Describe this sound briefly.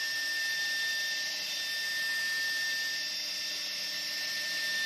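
Two spindles of a CNC router running at high speed and cutting, engraving a grooved fretwork border into a wooden board: a loud, steady high-pitched whine over the hiss of the bits in the wood.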